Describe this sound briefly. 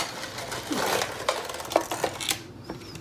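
Dry lasagna noodles clicking and rattling as they are pulled from their cardboard box and laid in a metal baking pan: a string of sharp clicks and taps.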